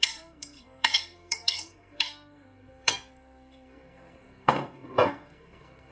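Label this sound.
fork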